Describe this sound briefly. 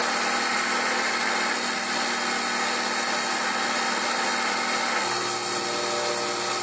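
Emco Compact 5 CNC lathe cutting aluminium 6082-T6 bar: the spindle runs steadily at 1300 RPM under a steady whine from the machine's drives as the tool takes 0.5 mm passes.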